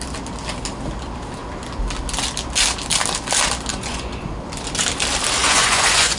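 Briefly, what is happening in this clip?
Foil trading-card pack wrappers being torn open and crinkled by hand: a scatter of short crinkles and rustles.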